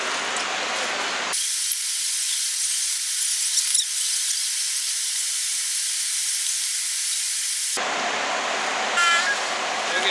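Checkout-lane store noise: a steady din of the busy hall. About one and a half seconds in, it switches abruptly to a thin, bright hiss with no low end and a few faint clicks. About six seconds later that cuts off, the store noise returns, and there is a short pitched chirp near the end.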